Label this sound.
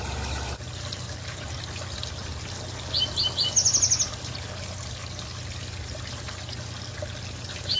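birds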